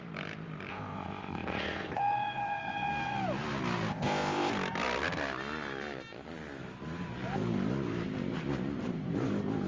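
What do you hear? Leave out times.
Racing quad ATV engines revving and accelerating, several overlapping, their pitch rising and falling with the throttle.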